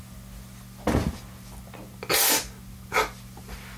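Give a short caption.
A young man sniffling and breathing hard as he cries.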